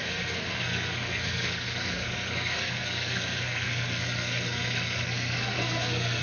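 A small geared mechanism whirring steadily over a constant low hum.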